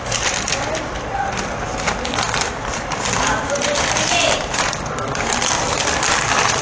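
Printed burger wrapping paper crinkling and rustling as hands fold it around a burger, a quick run of sharp crackles starting about half a second in.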